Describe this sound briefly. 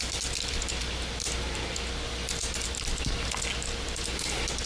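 Typing on a computer keyboard: runs of quick keystrokes with short pauses between them, over a faint steady hum.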